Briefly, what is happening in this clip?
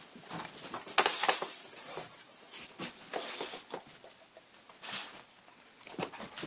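A dog attacking a switched-off upright vacuum cleaner: her own noises mixed with irregular clicks and knocks of teeth and claws on the vacuum's plastic.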